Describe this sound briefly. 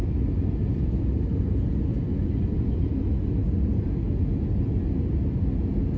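Steady low roar of an Airbus A320's CFM56 turbofan engines and rushing air, heard inside the cabin during the approach descent.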